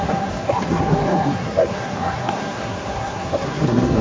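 Outdoor harbour ambience: a steady rushing noise like wind or rain on the microphone, with a faint steady whistle-like tone that stops and starts, and scattered faint short chirps.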